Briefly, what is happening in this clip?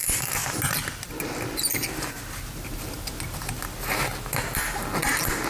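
Irregular light metallic clicks and scraping as thin steel brake pad clips are handled and snapped onto a brake caliper bracket.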